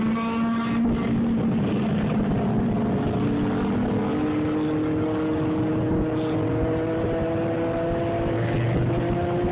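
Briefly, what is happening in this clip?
Motorcycle and traffic engines running steadily at road speed, their pitch drifting slowly up and down, over continuous road and wind noise.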